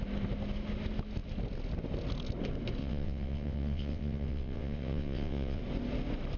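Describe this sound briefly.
Audi A4's engine heard from inside the cabin during a hard autocross run, its note stepping up and down as the car accelerates, lifts and shifts, over steady road noise.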